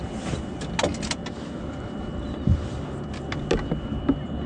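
Scattered knocks and clicks of a landing net and gear being handled on a fishing boat, over a steady low hum.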